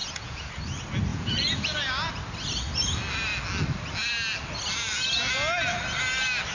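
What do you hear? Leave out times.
Crows calling repeatedly from the trees.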